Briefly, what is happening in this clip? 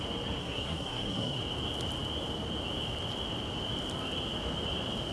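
A steady, high-pitched insect drone over low outdoor background noise, with a few faint ticks.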